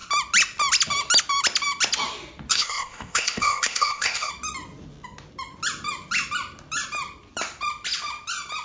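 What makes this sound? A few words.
squeaky toy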